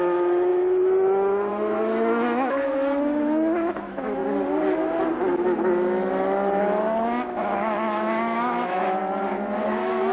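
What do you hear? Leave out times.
1988 Formula 1 cars accelerating past, their engines climbing in pitch through each gear and dropping back at every upshift. Several cars overlap, so one engine's rising note starts while another is still sounding.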